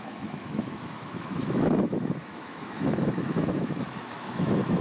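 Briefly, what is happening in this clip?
Class 170 Turbostar diesel multiple unit in a station.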